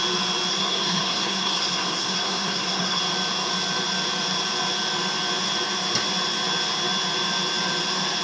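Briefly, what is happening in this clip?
KitchenAid stand mixer's motor driving its meat grinder attachment, grinding cubed beef with a steady whine.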